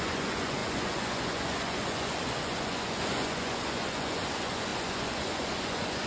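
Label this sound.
waterfall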